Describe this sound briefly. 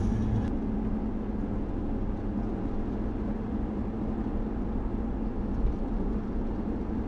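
Steady road and engine rumble inside a car cruising on a motorway, as picked up by a dashcam.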